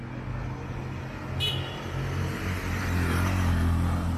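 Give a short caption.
A motor vehicle passing close by on a street.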